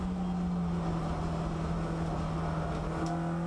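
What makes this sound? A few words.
race car engine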